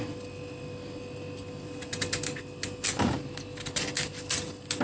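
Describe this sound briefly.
Kitchen knife peeling and cutting raw pumpkin, the blade clicking and knocking against the plate and wooden cutting board.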